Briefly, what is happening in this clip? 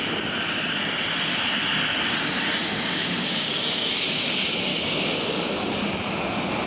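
Airliner engines running close by on the ground, in three cuts. First a De Havilland Canada Dash 8 Q400's twin turboprops with their propellers turning.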